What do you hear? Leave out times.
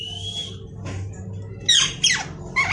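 Rose-ringed parakeet calling.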